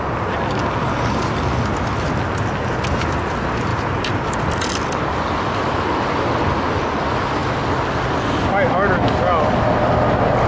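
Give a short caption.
Steady rush of fast river current.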